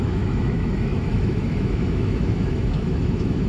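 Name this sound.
car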